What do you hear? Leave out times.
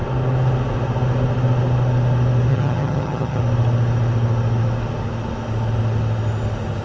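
Turboprop airliner's engine and propeller heard from the cabin beside the nacelle during landing: a steady low propeller drone.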